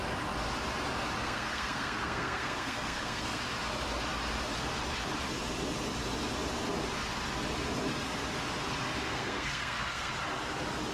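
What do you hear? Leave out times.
Dog grooming dryer running, a loud, steady rush of blown air.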